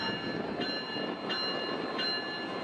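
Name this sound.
train horn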